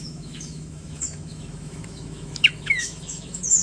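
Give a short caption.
Prenjak coki, a rufous-capped tailorbird, calling.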